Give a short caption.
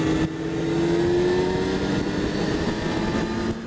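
1998 Honda CBR600F inline-four engine running under way, heard from the rider's helmet camera. The engine note climbs as the bike accelerates and drops back at each gear change, several times.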